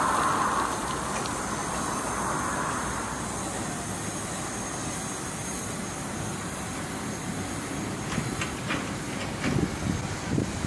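DJI Mavic Pro quadcopter's propellers buzzing as it flies away, fading over the first few seconds to a steady faint hum and hiss. Irregular low thumps come in near the end.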